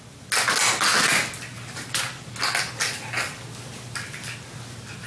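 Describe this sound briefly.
Kittens jumping and landing on a hardwood floor.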